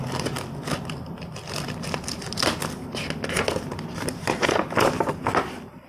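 A small clear plastic bag crinkling and a folded paper instruction sheet rustling as it is drawn out and unfolded, with a run of sharp crackles that grows loudest about five seconds in.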